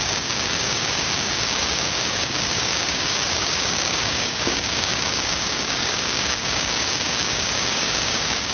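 Steady hiss with a thin, high-pitched whine held through it: the background noise of the recording, with no speech.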